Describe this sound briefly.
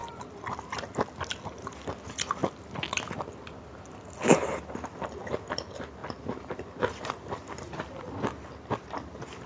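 Close-up eating sounds of rice and dal eaten by hand: chewing with frequent short, sharp wet mouth clicks and smacks, and fingers mixing rice into dal on a steel plate.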